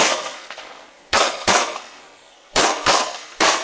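Semi-automatic pistol fired in quick pairs: eight loud shots in four double taps. The two shots in each pair are about a third of a second apart, and the pairs come roughly every 1.3 seconds. Each shot trails a short echo.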